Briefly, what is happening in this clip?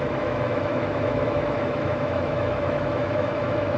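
Metal-working lathe running with its chuck spinning during a taper-turning cut: a steady hum of motor and gearing with one constant whine standing out.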